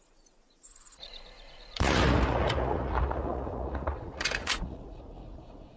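A single loud gunshot about one and a half seconds in, followed by a long rolling echo that fades over about three seconds, with a few sharp clicks in the tail.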